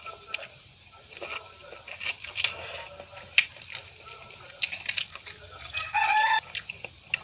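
Close-up eating sounds: scattered clicks and smacks of fingers mixing rice and of chewing. A chicken calls in the background twice, briefly about five and a half seconds in and again, louder, near the end.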